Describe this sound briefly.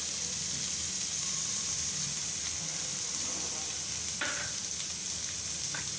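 Chopped cabbage sizzling in oil in a frying pan, a steady hiss.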